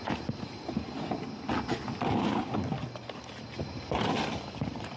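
Rustling and crackling of leaves and forest undergrowth, with two longer brushing sounds about two and four seconds in, amid irregular small crackles and snaps.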